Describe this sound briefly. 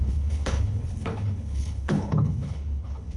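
Kitchen clatter: scattered sharp knocks and clicks from utensils and cupboards being handled.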